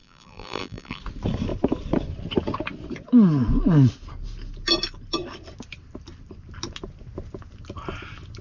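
A man chewing and eating a mouthful of creamy chicken and rice, with a short falling hum of enjoyment about three and a half seconds in. A few sharp clicks follow in the second half.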